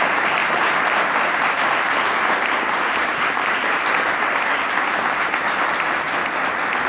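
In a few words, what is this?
applause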